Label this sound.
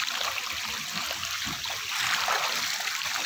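fountain water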